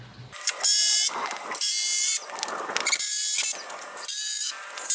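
DeWalt cordless drill driving screws into wooden boards in a series of short bursts of motor whine, stopping and starting about once a second.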